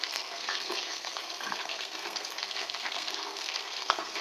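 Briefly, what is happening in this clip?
Chicken pakoras deep-frying in hot oil in a steel wok: a steady sizzle dotted all through with small crackles and pops.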